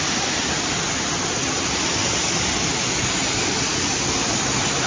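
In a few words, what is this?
waterfall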